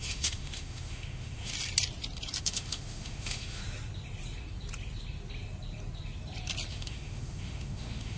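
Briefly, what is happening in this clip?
Handling noise.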